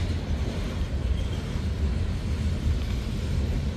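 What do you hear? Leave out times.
Freight train of covered hopper cars rolling past: a steady low rumble of steel wheels on rail, with scattered clicks and clacks from the wheels and couplers.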